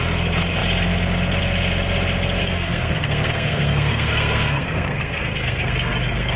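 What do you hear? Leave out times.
Polaris Ranger Diesel UTV's diesel engine running as the vehicle drives slowly out and pulls to a stop, its pitch shifting a couple of times along the way.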